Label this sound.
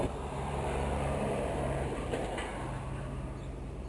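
freight train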